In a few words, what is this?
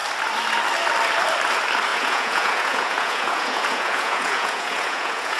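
applause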